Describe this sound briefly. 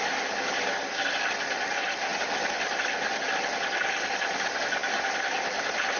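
Metal lathe running with a reamer cutting through the bore of a block as its tip breaks out the far side: a steady mechanical whir with fine chattering from the cut.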